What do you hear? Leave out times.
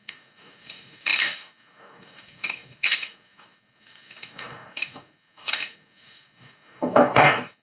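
Knife blade cutting and shaving a bar of hard Lux soap.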